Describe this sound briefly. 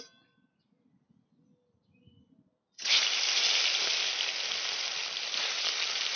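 Pieces of lyata (snakehead) fish frying in hot mustard oil in an aluminium kadai.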